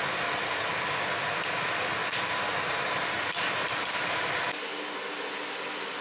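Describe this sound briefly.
Lotus root slices boiling in a stainless steel pot: a steady hiss from the boiling pot.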